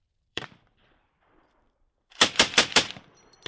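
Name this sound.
machine gun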